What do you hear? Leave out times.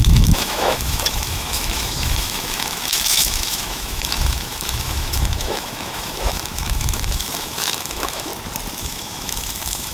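Wood campfire crackling, with scattered sharp pops.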